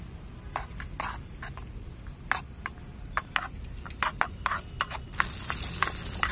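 Metal spoon stirring in a small aluminium kadai of frying onion, tomato and turmeric, knocking against the pan in irregular clinks. Near the end a sizzling hiss of frying comes in and keeps on.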